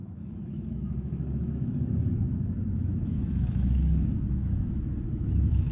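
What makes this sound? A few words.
vehicle engine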